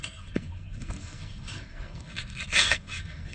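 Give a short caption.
Large knife cutting through the crown of a bunch of green bananas resting on a brick, heard as scattered sharp clicks and knocks.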